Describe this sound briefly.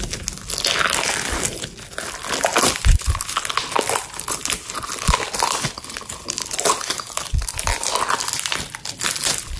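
Floam, small foam beads bound in clear slime, crackling and popping as it is squeezed and pulled out of a cup by hand.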